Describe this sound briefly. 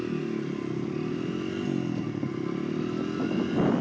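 Dirt bike engine running under way, heard from on the bike.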